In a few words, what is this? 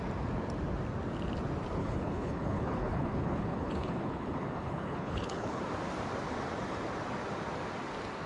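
wind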